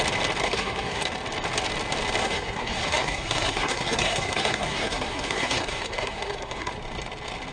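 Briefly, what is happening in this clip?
Heavy thunderstorm rain and wind beating on an RV, heard from inside as a steady, dense rush of noise.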